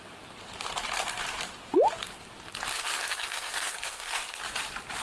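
Plastic food packaging crinkling and crackling irregularly as an instant noodle cup's wrapper and seasoning sachet are handled and opened. About two seconds in there is a brief, loud rising squeak.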